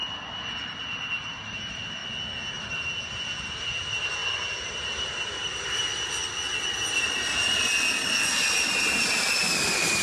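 Eight TF33 turbofan engines of a Boeing B-52H Stratofortress whining as the bomber comes in low on final approach, growing steadily louder. The high whine begins to drop in pitch near the end as the aircraft passes overhead.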